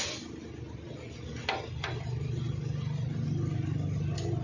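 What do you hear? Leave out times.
Open-end spanner clinking against the bolts of a tractor's fuel-tank mounts as they are tightened: scattered sharp metal clicks.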